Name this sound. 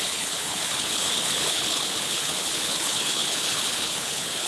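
rain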